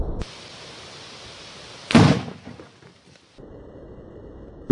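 An empty plastic beer keg, still under gas pressure, bursting after an air-rifle pellet hits it: one sharp loud bang about two seconds in that dies away within half a second, and a smaller pop near the end.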